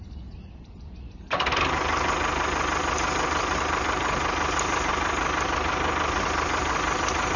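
The motor of a home-made miniature model tractor switches on abruptly about a second in and runs steadily, a dense mechanical noise with a faint steady whine, as the tractor pulls a spring-tine cultivator through sand.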